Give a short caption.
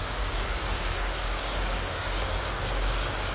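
Steady outdoor background noise: a soft hiss over a low rumble, with a couple of brief soft rustles.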